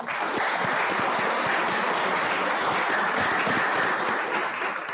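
Audience applauding, starting at once and tapering off near the end.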